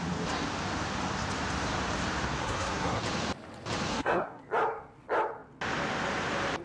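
Steady street noise that cuts off suddenly, then three short dog barks about half a second apart, after which the noise returns briefly.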